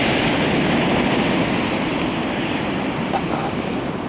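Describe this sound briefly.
Surf breaking on a pebble beach.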